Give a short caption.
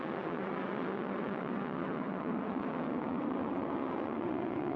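A formation of Aermacchi MB-339 PAN jet trainers passing overhead, their turbojets giving a steady jet noise.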